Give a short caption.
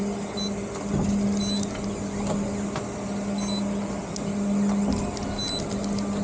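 Towboat engine running at low speed while manoeuvring, a steady hum that swells and eases a little.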